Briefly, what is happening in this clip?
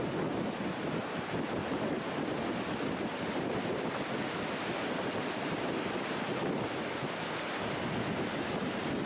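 Ocean surf breaking and washing in over the sand between pier pilings: a steady, loud rush of foaming water.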